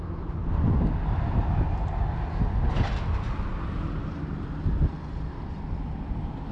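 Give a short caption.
Steady rumble of passing vehicle traffic.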